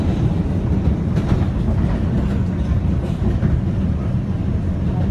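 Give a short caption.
R142 subway car running on elevated track, heard from inside the car: a steady low rumble of wheels and motors, with a few sharp clacks from the wheels over the track.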